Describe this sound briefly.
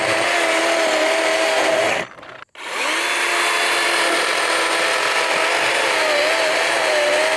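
DeWalt DCCS677 60V 20-inch brushless battery chainsaw cutting through a log: a steady motor and chain whine whose pitch wavers under load in the cut.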